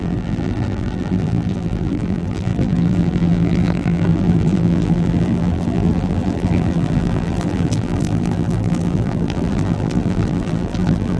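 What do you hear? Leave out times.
Steady rumble of a vehicle with wind noise, heard from inside the vehicle as it passes a burning grass and hay fire, with scattered faint crackles.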